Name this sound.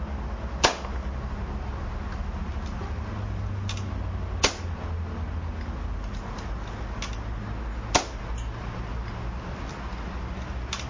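air rifle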